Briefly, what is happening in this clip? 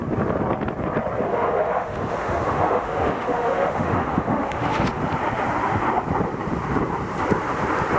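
Fighter jet's engine noise during a display pass: a loud, steady, rumbling jet noise with no speech.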